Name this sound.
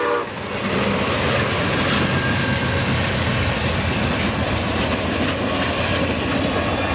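steam train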